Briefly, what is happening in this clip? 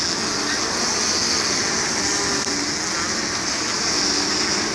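Mandaçaia stingless bees (Melipona quadrifasciata) buzzing steadily over the comb of an opened hive box.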